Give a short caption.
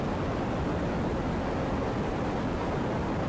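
Heavy rain falling in wind: a steady, dense rush of downpour with a deep rumble underneath.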